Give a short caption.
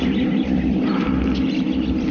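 Birds chirping faintly in short calls over a steady low outdoor rumble.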